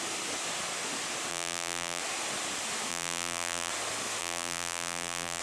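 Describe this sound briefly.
Ocean surf breaking and washing up a dark pebble shore: a steady rush that swells and eases, with wind buffeting the microphone.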